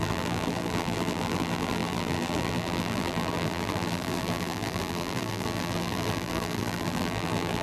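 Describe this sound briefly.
Mono-layer LD/HD blown-film plastic extrusion machine running: a steady drone of motors and air with a few constant hum tones.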